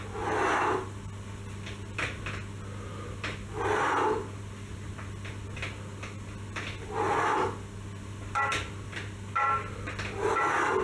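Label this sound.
breathing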